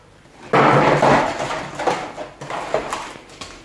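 Cardboard packaging box being handled and set down: two sharp knocks about a second in, then lighter taps and rustling of the box and lid.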